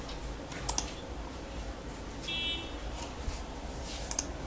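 A few computer mouse clicks, three short sharp ones spread over the seconds, over a steady low hum.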